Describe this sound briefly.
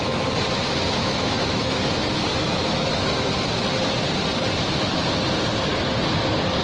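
Water rushing steadily from open dam gates, falling in several heavy jets onto the concrete below.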